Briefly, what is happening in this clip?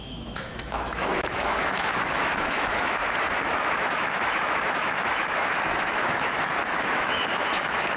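Audience in the stands applauding.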